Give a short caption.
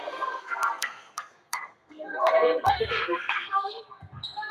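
Indoor volleyball rally in a gymnasium: sharp smacks of the ball being played and players shouting.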